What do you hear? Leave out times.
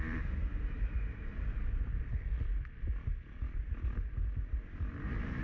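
Motocross bike engine revving up and down repeatedly as it is ridden hard, heard from an onboard action camera under a heavy low rumble.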